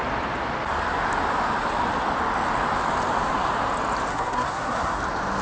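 Steady outdoor background noise, an even hum with no distinct events.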